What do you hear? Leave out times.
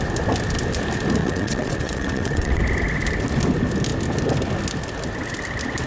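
Wood fire crackling with many small sharp pops over a low rumble of the flames.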